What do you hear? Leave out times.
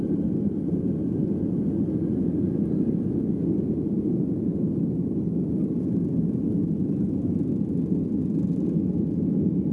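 Boeing 737 jet engines at takeoff thrust heard from inside the cabin during the takeoff roll and liftoff.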